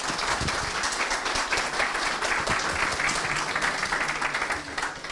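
Audience applauding, a dense clatter of many hands clapping that fades out near the end.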